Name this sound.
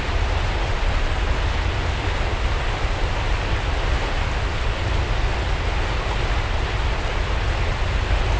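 noise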